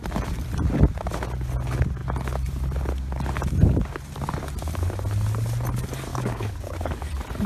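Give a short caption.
Footsteps crunching through deep, fresh snow, irregular steps, over a steady low rumble on the microphone.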